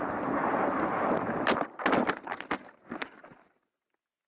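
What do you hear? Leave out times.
Wind rushing over the microphone of a weather balloon payload's onboard camera as it comes down.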